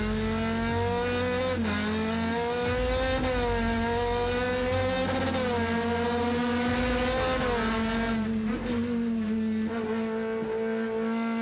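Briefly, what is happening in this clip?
Touring race car engine heard from inside the cockpit, running hard at high revs.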